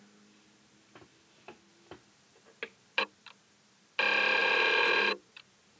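A few light clicks and taps, then a loud, steady buzzing tone with many overtones that lasts about a second, starting about two-thirds of the way through.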